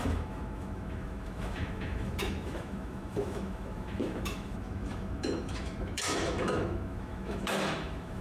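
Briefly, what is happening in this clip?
A string of separate clunks and knocks from handling a lifting trolley with a fold-up metal step platform, as someone steps on and off it and sets cardboard boxes on steel shelving.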